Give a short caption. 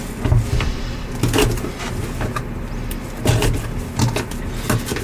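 Sealed hobby box of trading cards being opened by hand with a box cutter: scrapes and rustles of the wrap and cardboard, with scattered sharp clicks and taps as the box is handled.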